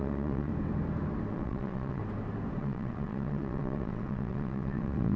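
Low, steady engine and rolling noise heard inside the cabin of a Toyota Prius with its 2ZR-FXE engine, moving at low speed. The hum eases after about a second and swells briefly near the end.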